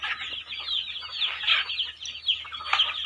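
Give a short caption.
A dense, continuous chorus of bird chirps and clucking calls on a farm.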